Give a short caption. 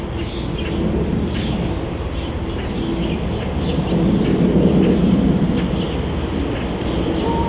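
Backyard ambience: small birds chirping over and over in short high notes, above a steady low mechanical rumble with a faint hum.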